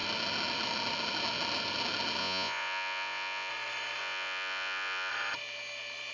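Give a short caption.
Seagate Barracuda 9LP ST39173W 7,200 rpm ball-bearing SCSI hard drive under a seek benchmark, a healthy drive.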